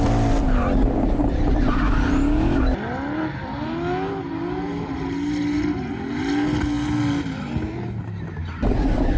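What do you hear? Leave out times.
Twin-turbo 5.3-litre V8 of a Corvette C6 drift car revving up and down through a drift, with the tyres skidding, heard from inside the car.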